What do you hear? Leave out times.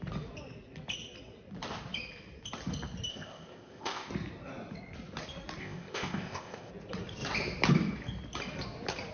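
Badminton singles rally in a sports hall: sharp racket-on-shuttlecock strikes and court shoes squeaking and slapping on the sports floor, over a murmur of voices in the hall.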